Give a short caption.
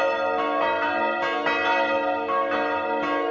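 Several large church bells swinging and ringing together, heard close up from inside the belfry. Their clappers strike over and over, and the strikes overlap into a continuous, steady peal.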